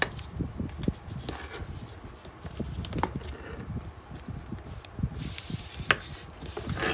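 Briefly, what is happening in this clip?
Metal strap clips clicking against a handbag's brass hardware as a leather shoulder strap is attached, with soft rustling of plastic wrap and handling of the bag. A few sharp clicks stand out.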